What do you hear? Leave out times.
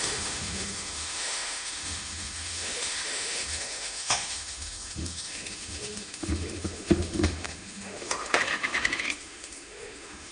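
Dosa batter sizzling on a hot griddle (tawa) as it is spread with a ladle and left to cook, the hiss slowly thinning.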